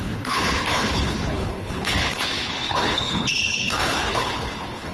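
Badminton hall sounds: a handful of sharp racket-on-shuttlecock hits from play on the courts, and a brief high shoe squeak on the wooden floor about three and a half seconds in.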